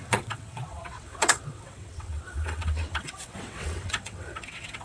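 A few sharp, separate metal clicks and taps as a small screw and the graphics card's bracket are handled at a PC case's expansion-slot bracket, over a faint low hum.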